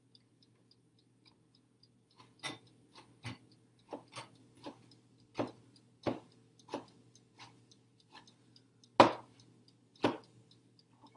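A kitchen knife chopping roasted eggplant on a cutting board: about a dozen uneven knocks, the loudest about eight and a half seconds in. Under it runs a faint, steady ticking about twice a second and a low hum.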